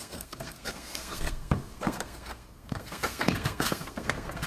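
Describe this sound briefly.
Irregular plastic knocks, clicks and scrapes: a flathead screwdriver prying at clips while the plastic fender liner and bumper cover of a 2016 Honda HR-V are pulled and flexed by hand.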